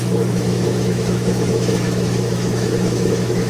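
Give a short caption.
Steady electrical hum of reef-aquarium pumps running.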